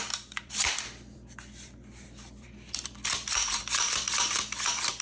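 Kel-Tec CMR-30 rifle's action and controls clicking and snapping as it is function-checked after reassembly. A few sharp clicks in the first second, a pause of about two seconds, then a quick run of clicks and snaps.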